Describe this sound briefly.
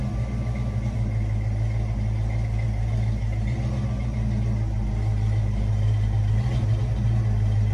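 Fox-body Ford Mustang's engine idling steadily through its exhaust, warming up after a cold start.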